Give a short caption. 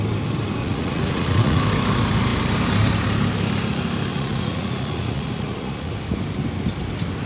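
Motorcycle engine running steadily at road speed, heard from the rider's own bike along with road and wind noise.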